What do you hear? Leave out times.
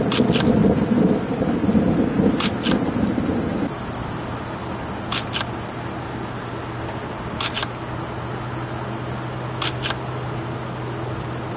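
Night insect chorus.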